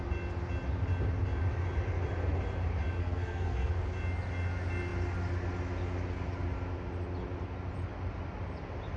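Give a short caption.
CSX diesel freight train approaching, its locomotive engines rumbling low throughout.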